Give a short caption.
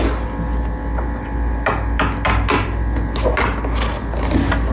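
Small plastic toy figures being set down and moved on a wooden tabletop: scattered light taps and clicks.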